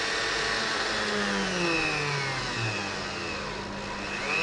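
Rotary tool running at a low speed setting, its flexible-shaft attachment driving a small bit into a thick PVC pipe tee to bore a hole. The motor whine slides down in pitch partway through and rises again near the end.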